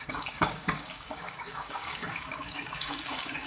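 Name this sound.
water tap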